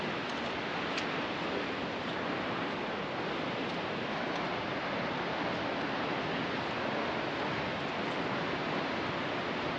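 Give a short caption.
Nevada Fall's cascading water, heard as a steady, even rushing roar.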